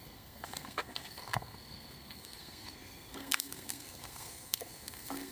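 Wood fire crackling, with a handful of sharp, scattered pops over a faint steady hiss of food cooking on a hot iron griddle.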